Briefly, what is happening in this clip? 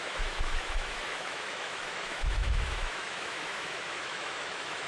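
Steady rushing of a flowing stream, even and unbroken.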